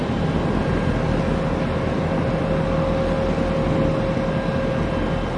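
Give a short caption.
Steady low rumble of boat engines on the water, with a constant hum and wind buffeting the microphone.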